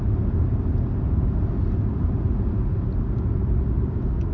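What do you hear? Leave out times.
A car driving along the road: a steady low rumble of tyres and engine.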